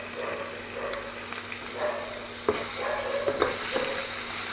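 Hot oil sizzling in a frying pan as onion, garlic and tomato fry, with a spatula stirring through them. A few sharp knocks of the spatula against the pan come a little after the middle.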